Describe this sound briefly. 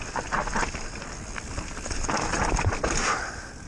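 Downhill mountain bike riding fast down a dirt forest trail: tyres rolling over dirt and dry leaves.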